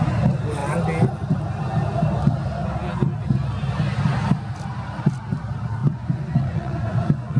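Live match sound from a football pitch in a mostly empty stadium: indistinct shouts and calls from players and scattered spectators, with short thuds at irregular intervals.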